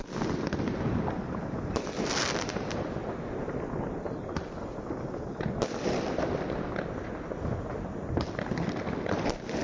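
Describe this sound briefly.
Fireworks going off in a dense, continuous barrage of bangs and crackling bursts.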